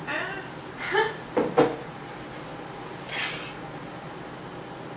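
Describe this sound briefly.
Kitchen clatter.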